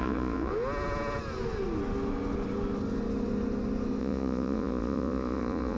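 Kawasaki ZX25R 250 cc inline-four engine under riding, with heavy wind noise. The engine note rises steeply about half a second in and holds briefly. About one and a half seconds in it falls to a steady note a little lower than at the start, and stays there.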